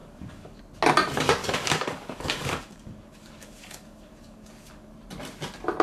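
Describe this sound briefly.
Clicks and knocks of a single-serve pod coffee machine's lid and pod holder being opened, loaded and shut, and items set down on a stone countertop.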